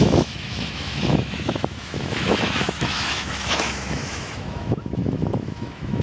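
Gusty wind buffeting the microphone of a camera riding an open chairlift, in irregular rumbling gusts with hissy peaks. A faint steady whine comes in about four and a half seconds in.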